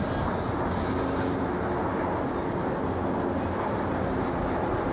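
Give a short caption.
Steady low engine drone under outdoor background noise.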